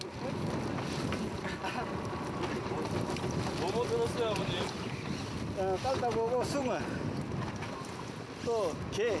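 Steady low wind rumble on the microphone on an open fishing boat. Short bursts of talk sit over it about four, six and nine seconds in.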